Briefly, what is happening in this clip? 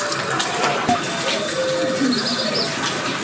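Fingers mixing and scooping rice and curry on steel plates, a run of soft clicks and wet sounds, with faint bird calls in the background.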